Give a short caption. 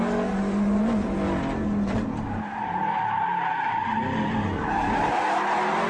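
Subaru Impreza rally car's flat-four engine revving up and down as the car drifts, with tyres skidding and squealing on the dusty tarmac.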